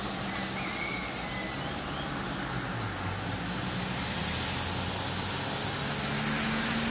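Steady outdoor town noise with the low hum of a motor vehicle's engine, drifting slightly in pitch and growing a little louder near the end.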